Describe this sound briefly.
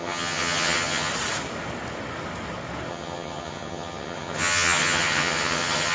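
Oxy-acetylene cutting torch hissing steadily.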